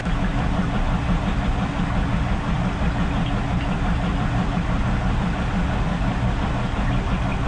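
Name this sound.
laundromat machines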